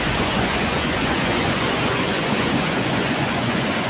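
White water rushing down a rocky stream cascade close by: a steady, even rush of falling and churning water over boulders.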